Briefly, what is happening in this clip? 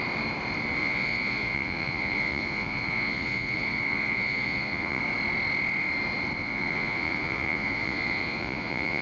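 Aircraft engine running steadily: a constant high whine over a broad rumble.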